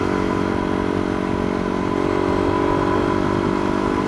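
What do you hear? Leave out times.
Husqvarna SMR 510 supermoto's single-cylinder engine heard from on board while riding. Its note repeatedly climbs under throttle and drops back on gear shifts and corner entries.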